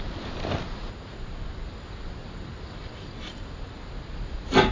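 Large banana leaves rustling as they are pulled off a metal-drum fish smoker. This is followed by quiet, a faint tap about three and a half seconds in, and a single sharp knock near the end.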